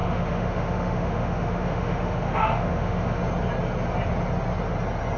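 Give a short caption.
Diesel engine of a Liebherr LTM1230-5.1 mobile crane running steadily with a low hum.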